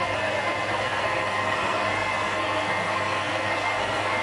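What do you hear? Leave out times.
Kenwood Chef stand mixer running steadily with its K-beater, a constant motor whine, churning a thick, wet bread-pudding mixture of soaked bread and sultanas.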